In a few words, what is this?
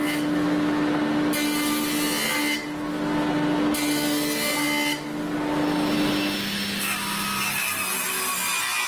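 woodworking machine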